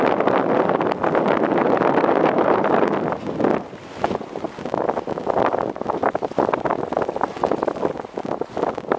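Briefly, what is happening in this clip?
Wind buffeting the microphone aboard a small sailboat under way, with the rush of the boat moving through the water.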